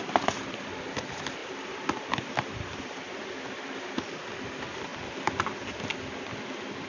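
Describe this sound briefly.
Cardboard craft-kit boxes being handled by hand: scattered taps and knocks, with stretches of rubbing and rustling. A faint steady hum runs underneath.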